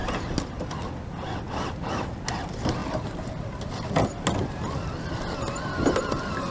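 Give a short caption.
Vanquish VS4-10 Phoenix RC rock crawler working over rocks and dead branches: scattered clicks and knocks of its tyres and chassis against wood and stone, with a brief faint motor whine.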